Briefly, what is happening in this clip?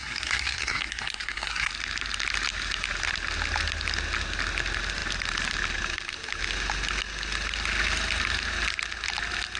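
Onboard sound of a kart driving on a wet track in the rain: water spray and raindrops crackling against the microphone, wind rumbling on it, and the kart's engine faintly beneath, its pitch rising and falling with speed.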